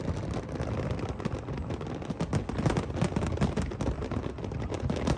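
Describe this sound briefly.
Large fireworks display: aerial shells bursting in a rapid, unbroken barrage of bangs and crackling.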